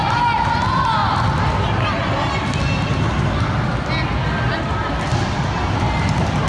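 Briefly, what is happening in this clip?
Volleyball being struck back and forth on an indoor court, the hits heard as short thuds among the overlapping shouts and chatter of players and spectators in the hall.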